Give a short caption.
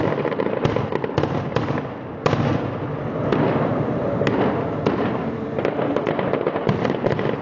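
Fireworks display: aerial shells bursting in rapid, overlapping bangs with continuous crackling between them.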